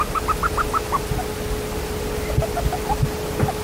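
Syrian hamster squeaking faintly as she sniffs: a quick run of about eight short, high squeaks in the first second, then a softer, lower run of squeaks later on. Owner calls it a very strange noise, an unusual sniff. She found no injury and the hamster breathes normally, so the cause is unexplained.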